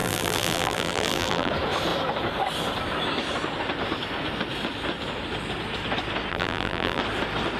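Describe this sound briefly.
J class 2-8-0 steam locomotive J541 and its heritage carriages passing close by, loud, with the clatter of wheels over rail joints.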